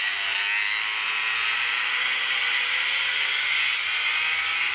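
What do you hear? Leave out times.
Mini moto engine running at high revs, its pitch rising and falling again and again as the throttle comes off and back on, under a steady hiss.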